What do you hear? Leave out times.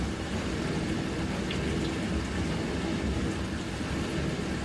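Dishwasher running: water spraying and splashing inside the tub, steady throughout, over a low rumble and a constant hum, with faint scattered ticks.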